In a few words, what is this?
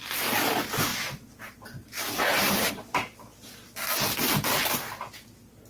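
tearing fabric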